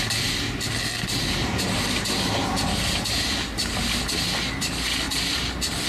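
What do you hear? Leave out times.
Single-cylinder model steam beam engine running under live steam.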